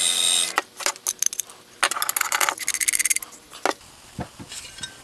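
Small bench grinder grinding the end of a metal rod spun in a cordless drill, a steady whine that stops about a second in. Then a run of light metallic clinks and rattles as small metal parts are handled, loudest a couple of seconds later.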